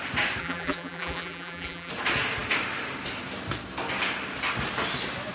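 An automatic aerosol can filling line running, with short hisses of compressed air from its pneumatic actuators one to two times a second over the clatter and knocking of metal cans and machine parts.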